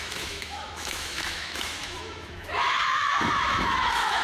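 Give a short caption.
A cheer squad's claps and stomps on a wooden gym floor.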